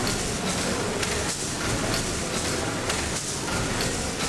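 Bratch pumping station's vertical triple-expansion steam engine running: a steady mechanical clatter with a rhythmic hiss of steam repeating about twice a second.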